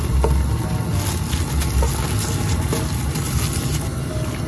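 Pot of bone broth for beef yukgaejang bubbling on the stove, a steady low rumble with a few faint light ticks.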